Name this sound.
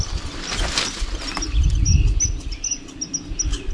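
footsteps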